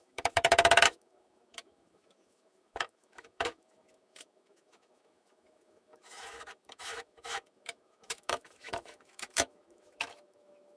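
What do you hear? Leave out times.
Hand tools working a plywood door panel.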